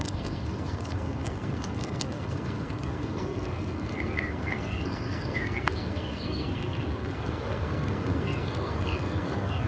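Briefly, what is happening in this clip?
Small birds chirping in short phrases against steady outdoor background noise, with faint crisp clicks from rabbits nibbling fresh dandelion flowers.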